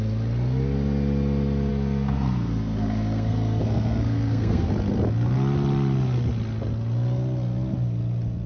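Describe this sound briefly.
Honda coupe's engine running loud and steady.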